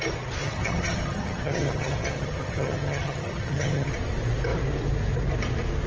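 Light, irregular clicks of the riders on a triple beam balance being slid along the beam's notches to balance a soil sample, over a low steady hum.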